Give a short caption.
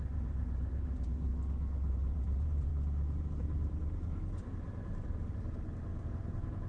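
Scania R520 truck heard from inside the cab: the 16-litre V8 diesel running under way with steady road noise.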